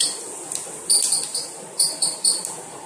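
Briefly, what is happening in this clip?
Cumin seeds sizzling in hot oil in a pan, with scattered sharp crackles and pops. A high chirping repeats in short clusters throughout, on top of the sizzle.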